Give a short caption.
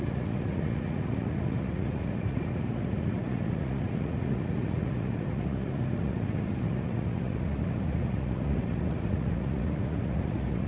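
A river passenger boat's engine running steadily, a constant low hum under an even rush of water and air.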